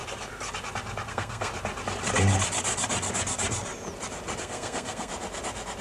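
A hand working quickly over a surface with rapid, repeated scratchy rubbing strokes, several a second, heaviest about two and a half seconds in.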